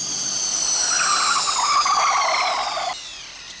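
Black Pontiac Firebird Trans Am driving along a road, with a high whine that falls steadily in pitch throughout. Tyre squeal comes in about a second in and cuts off suddenly just after three seconds.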